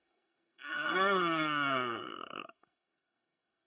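Red deer stag roaring: one loud call of about two seconds, starting just under a second in, that dips in pitch toward its end and then breaks off.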